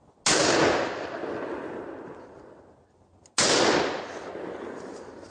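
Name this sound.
revolver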